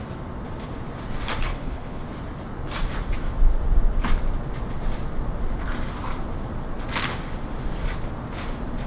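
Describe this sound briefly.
A pull saw cutting into a banana plant's soft, wet trunk, with dry leaves rustling and crackling.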